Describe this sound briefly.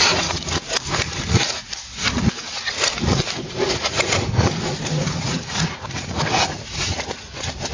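Paper-laminated foam-board 3D puzzle pieces being handled and fitted together: irregular scraping and rubbing with frequent sharp clicks as tabs are pushed into slots in the base.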